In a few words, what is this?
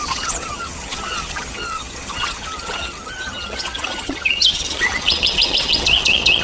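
canoe paddle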